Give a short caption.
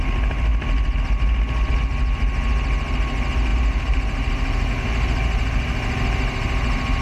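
Helicopter in low, slow flight, heard from inside its open-doored cabin: loud, steady rotor and engine noise with wind rushing past the doorway.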